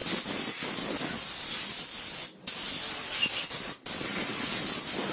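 Compressed-air blow gun blasting a steady, loud hiss, clearing chips from a CNC milling machine's table and vise. The air cuts off briefly twice, a little under two and a half seconds in and again about three and a half seconds in, giving three long blasts.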